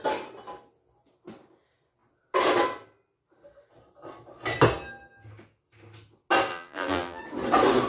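Dishes and metal lids clattering and clinking as they are taken out of a dishwasher rack and handled, in four separate bursts with short pauses between them. The longest and loudest run of clatter comes near the end.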